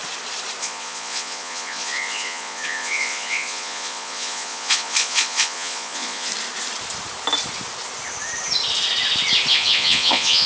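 Outdoor ambience with birds chirping, then a run of four sharp clicks. Near the end comes a dry, rattling hiss of white granules poured from a glass into a glass jar packed with basil leaves.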